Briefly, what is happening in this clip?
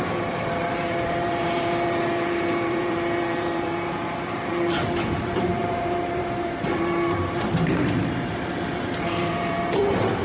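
Hydraulic briquetting press running: a steady hum from its hydraulic power unit, broken by a few sharp knocks and clunks as the press ram cycles.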